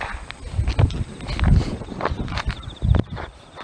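Sneakers stepping, pivoting and scuffing on asphalt in quick, irregular footfalls during the footwork of a Baguazhang form, with one heavier footfall about three seconds in.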